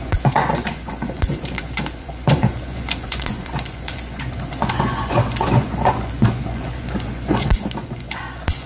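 Caraway seeds and paprika toasting in a hot, dry stainless steel skillet: sharp crackles and pops at irregular intervals, one louder pop near the end.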